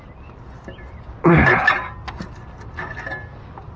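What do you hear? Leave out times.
Band-type oil filter wrench twisting a Fram oil filter loose.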